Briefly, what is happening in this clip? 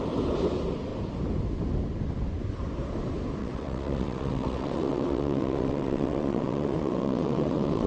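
Ocean surf breaking and washing up the sand, swelling and easing with the waves, with wind rumbling on the microphone.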